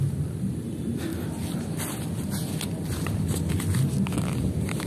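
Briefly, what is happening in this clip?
Light handling sounds as a nylon tarp tent's guy cords and line-lock tensioners are worked by hand.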